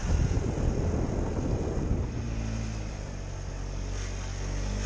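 Motor scooter engine running on the move, heard from a helmet-mounted microphone. For the first two seconds wind buffets the microphone; after that the engine settles to a steady, even hum.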